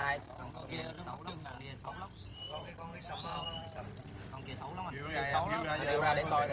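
Male fighting field cricket chirping loudly in a quick, even rhythm of about three high-pitched chirps a second, as the rival crickets are stirred up with a grass tickler for a fight.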